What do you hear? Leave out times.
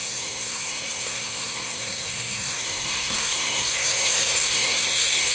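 Walkera CB100 coaxial micro RC helicopter in flight: a steady high-pitched whine from its small electric motors with rotor buzz, wavering slightly in pitch.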